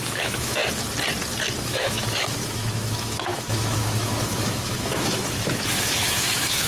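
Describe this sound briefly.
Sliced mushrooms sizzling in butter and olive oil in a cast iron skillet.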